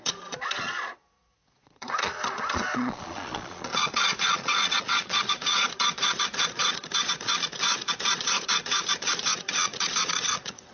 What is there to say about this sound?
Sound effects > Other mechanisms, engines, machines
Epson TM-H6000II slip printer 0
The slip printer on an Epson TM-H6000II performing its self-test. The slip printer is a narrow dot-matrix printer similar to those on some receipt printers (particularly those intended for kitchen use) but designed to work on sheets of paper rather than rolls. At #0:00, power is switched on and the printer initializes itself. At #0:05, the printer receives one sheet and prints the current settings onto the sheet. Because the printer is printing a varied pattern of characters and spaces, the sound is irregular. At #0:16, the printer responds to the sheet of paper being removed from the mechanism. At #0:17, the printer is fed another sheet and prints a test pattern that has a character in every position, resulting in a much more uniform buzzing noise. At #0:40, the printer responds to the sheet of paper being removed from the mechanism. At #0:42, the printer is fed another sheet and continues printing its test pattern.